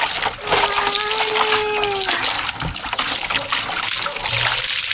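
Water pouring out of a tipped metal basin, splashing and trickling onto stony ground. About a second in, a high voice holds one long, slightly falling note.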